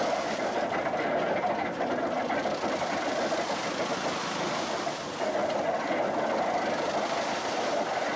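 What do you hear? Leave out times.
Horse-driven threshing machine running, its drum rattling and clattering steadily as sheaves are fed in and threshed.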